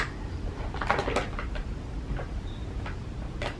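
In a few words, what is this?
packing paper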